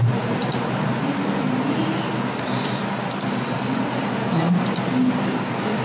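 A few sparse, sharp clicks of a computer mouse over a steady low hiss, with a soft low thump right at the start.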